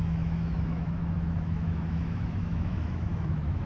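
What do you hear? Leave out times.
Car engine idling: a steady low hum.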